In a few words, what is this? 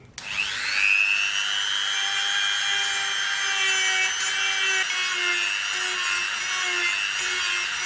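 rotary tool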